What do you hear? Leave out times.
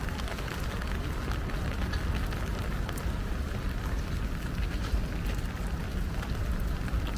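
Light rain falling, with scattered sharp drop ticks over a steady low rumble.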